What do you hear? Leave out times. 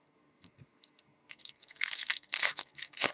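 2020 Bowman baseball card packs being torn open by hand and the cards inside handled.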